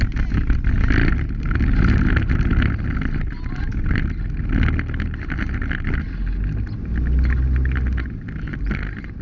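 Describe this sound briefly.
Side-by-side UTV driving on a dirt track, its engine running with a dense rattle from the open cab, heard from inside the cab.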